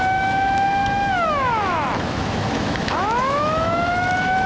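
Outdoor tsunami warning siren wailing over a steady rushing noise. It rises to a steady pitch, holds for about a second, falls away, then rises again about three seconds in and holds.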